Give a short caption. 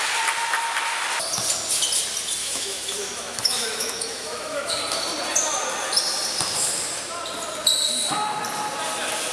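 Indoor basketball game in play: the ball bouncing on the court amid indistinct shouting voices of players and spectators, all echoing in a large hall.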